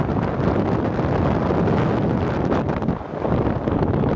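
Wind buffeting the microphone of a moving open vehicle, a steady low rumbling rush with the vehicle's running noise underneath; the loudness dips briefly about three seconds in.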